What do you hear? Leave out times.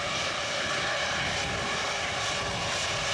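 Airliner jet engines running loud and steady with a high whine.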